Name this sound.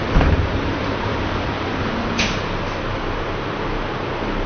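door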